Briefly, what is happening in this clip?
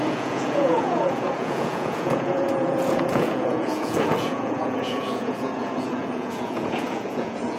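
City bus cabin noise while the bus drives: engine and drivetrain running with whining tones that shift in pitch, over tyre and road noise and scattered rattles and clicks from the body.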